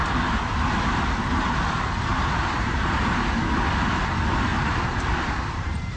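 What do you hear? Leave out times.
A double-deck electric passenger train passing over a level crossing.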